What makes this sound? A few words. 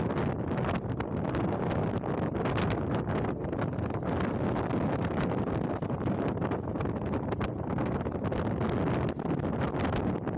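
wind noise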